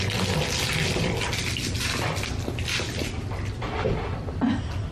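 Wet mouth sounds of someone sucking and chewing a hard black licorice candy with a salty filling. The mouth noise crackles for the first second or so, then goes quieter, with two short, sharper sounds near the end.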